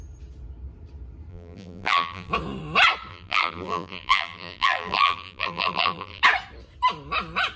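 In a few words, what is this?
puppy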